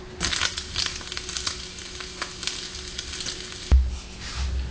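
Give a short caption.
Quarter-inch strips of simmered bacon sizzling and crackling in a frying pan as they brown.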